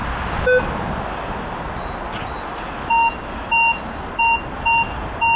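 Minelab Vanquish 540 metal detector sounding off on a target: one short low beep about a second in, then from about three seconds in five short higher beeps at an even pace, one every half-second or so. The signal says the target is still in the hole.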